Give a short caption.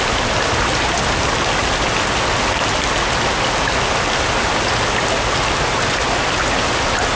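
Recorded rain soundscape: a steady, even hiss of falling rain with scattered individual drop ticks.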